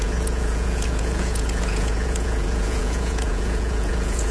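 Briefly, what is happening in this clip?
Safari vehicle's engine idling steadily, with a few short rustles and knocks over it.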